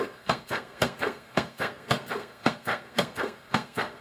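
A steady rhythm of sharp percussive clicks, in pairs, about two pairs a second.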